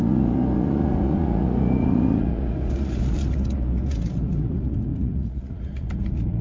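Camaro ZL1 1LE's supercharged 6.2-litre V8, heard inside the cabin, pulling hard in gear with its pitch climbing, then falling away about two seconds in as the car slows. It picks up and climbs again near the end. This is one cycle of hard acceleration and braking to bed in new brake pads.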